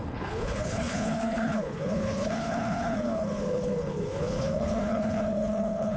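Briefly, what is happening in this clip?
Brushless motors and propellers of an AstroX X5 FPV racing quad whining, the pitch rising and falling with the throttle.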